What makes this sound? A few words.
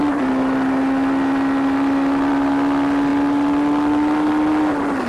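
motorcycle engine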